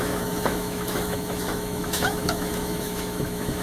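A steady low electrical hum, with a few faint ticks and strokes of a marker being written on a whiteboard.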